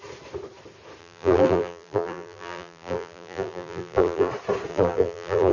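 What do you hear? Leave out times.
A cat and a ferret scuffling under a cardboard box on a tile floor: irregular bumps, knocks and scrapes as the box is knocked about and shoved across the tiles.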